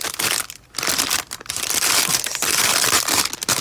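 Clear cellophane bag crinkling as it is handled. There is a brief lull a little under a second in, then a louder, denser stretch of crinkling.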